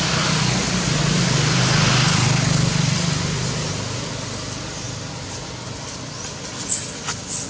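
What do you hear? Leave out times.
Motor vehicles passing.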